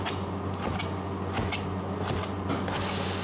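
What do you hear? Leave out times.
Chef's knife slicing streaky bacon on a plastic cutting board: light, irregular taps of the blade against the board, a dozen or so, over a steady low hum.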